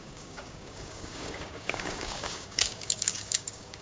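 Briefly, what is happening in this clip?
Thin disposable plastic glove crinkling and rustling as it is pulled onto a hand.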